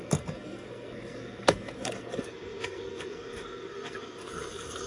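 Coffee being served and drunk from an enamel camp mug: a few light clicks and knocks of the glass carafe and mug in the first half, then a soft sip near the end, over a faint steady hum.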